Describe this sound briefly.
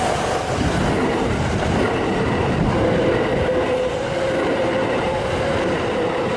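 Kintetsu 22000 series limited-express electric train approaching and passing at speed.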